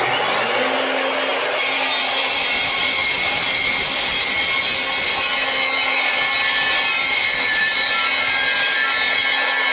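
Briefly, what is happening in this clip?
Metal-cutting chop saw spinning up.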